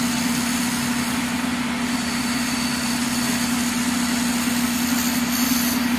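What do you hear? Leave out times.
Automatic wood-turning lathe running with a steady hum as it turns wooden knob blanks.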